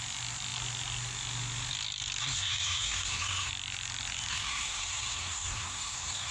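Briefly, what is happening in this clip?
Outdoor bush ambience: a steady, high-pitched insect drone.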